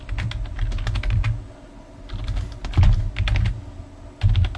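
Typing on a computer keyboard: runs of quick keystrokes entering an email address, with a short pause about two seconds in.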